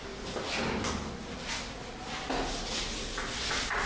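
Whiteboard duster rubbing across a whiteboard in repeated short wiping strokes, getting louder and quicker near the end as marker writing is erased.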